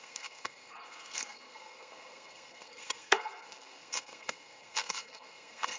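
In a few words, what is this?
thrown knife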